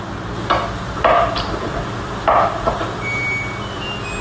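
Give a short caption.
Kitchen knife chopping soft canned tomatoes on a cutting board.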